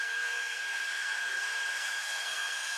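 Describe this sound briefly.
Electric variable-speed rotary buffer with a wool pad, its motor whining at a steady speed while it buffs compound on a car's paint.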